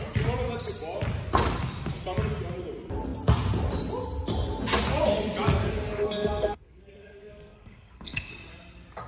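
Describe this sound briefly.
Basketballs bouncing and thudding on a hardwood gym floor, in short sharp knocks that ring out in a large echoing gym, mixed with people's voices.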